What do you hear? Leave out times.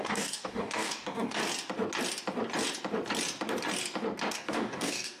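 Wrench work on the 21 mm upper control arm bolts of a truck's front suspension: a few separate metal clicks and knocks.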